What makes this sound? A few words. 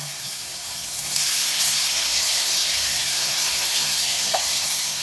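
frying food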